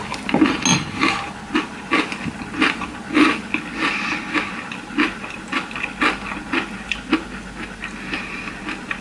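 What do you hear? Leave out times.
A person chewing a mouthful of crunchy cereal with freeze-dried marshmallows.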